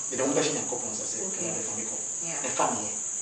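A steady, unbroken high-pitched shrill whine or trill that runs on under a man's speech.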